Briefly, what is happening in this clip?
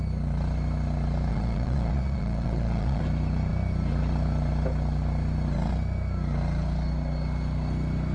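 Honda GX690 22 hp gas V-twin engine of a STAG TL322 mini tracked loader running steadily under the operator's control, its note sagging briefly a few times as the machine is loaded. A thin high whine sits above the engine throughout, with a few light clanks.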